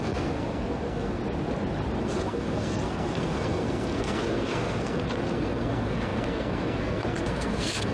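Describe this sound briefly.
Steady rushing noise of wind on the microphone and moving river water.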